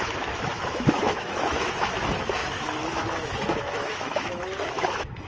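Seawater splashing and sloshing against a boat's side, stirred by a sailfish held at the surface by hand. The splashing drops away abruptly near the end.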